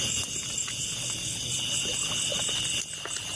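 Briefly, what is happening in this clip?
Night chorus of insects in a rice field.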